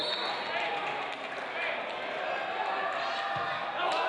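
Sparse stadium crowd shouting and chattering, with a short, high referee's whistle blast at the very start.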